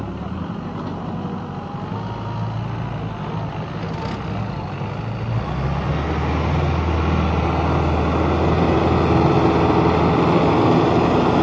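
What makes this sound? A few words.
tractor engine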